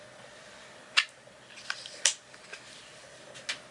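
About five sharp clicks and knocks from a plastic plant pot and a Monstera being handled while repotting, the loudest just over a second in and just after two seconds, over a faint steady hum.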